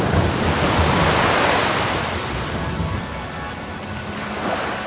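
Ocean surf at a lava sea entry: a wave surges in and washes back, swelling at the start and fading over a few seconds, with low wind rumble on the microphone.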